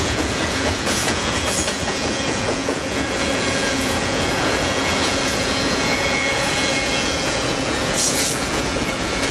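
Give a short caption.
Double-stack container train's well cars rolling past close by: a steady loud rumble of steel wheels on rail, with clicking over rail joints and a faint steady wheel squeal.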